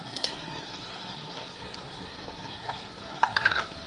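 Pumpkin and prawn curry simmering in a kadai with a steady hiss. There is a small click about half a second in, and a few sharp metal clinks of a utensil against the pan near the end, which are the loudest sounds.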